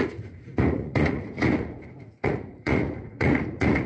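Hammer blows driving a nail through corrugated metal roofing to fix a satellite dish bracket: about eight sharp strikes, roughly two a second, each with a brief metallic ring from the roof sheet.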